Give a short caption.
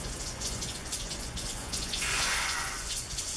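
A New Jersey Transit commuter train's coaches roll slowly to a stop in steady rain, with many small clicks.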